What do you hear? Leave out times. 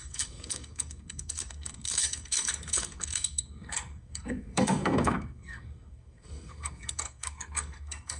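Hand ratchet clicking in quick runs as it loosens and backs out a spark plug through a 14 mm spark plug socket on a long extension.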